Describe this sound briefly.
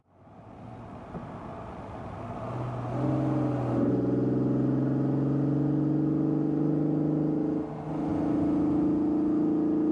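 Opel Omega's 3.2-litre 24-valve V6 and Jetex rear exhaust box under way: the engine note climbs as the car accelerates, holds loud and steady.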